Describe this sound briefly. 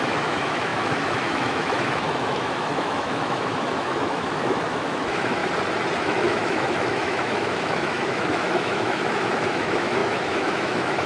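Steady rush of flowing water from a stream, an even hiss that does not change.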